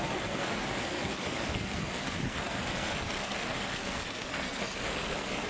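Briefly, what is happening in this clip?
Kobelco SK200 hydraulic excavator's diesel engine running steadily as the machine digs, swings and dumps soil into a dump truck's bed.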